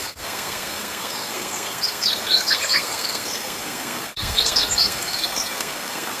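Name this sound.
bird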